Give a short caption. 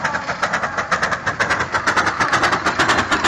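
Miniature ride-on steam locomotive passing close by under way, chuffing in quick, regular beats.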